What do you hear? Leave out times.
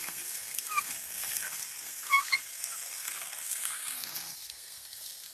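Steady crackling and rustling of an ox-drawn walking plough cutting through dry soil and grass.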